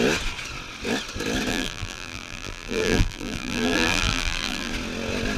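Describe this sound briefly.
KTM EXC enduro motorcycle engine revving up and falling back again and again as the throttle is worked, with a few sharp knocks and rattles from the bike over rough ground.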